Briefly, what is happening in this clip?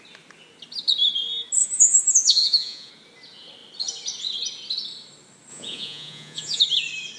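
Birdsong: several birds singing and chirping in quick, high, sliding phrases, one after another.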